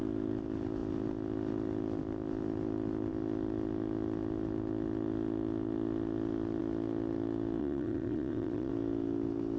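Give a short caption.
Motorcycle engine running steadily at cruising speed on the road.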